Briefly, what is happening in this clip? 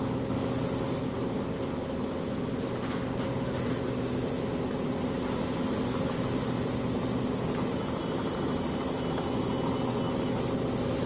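An engine running steadily at one constant speed: a continuous drone with a fixed hum that does not rise or fall.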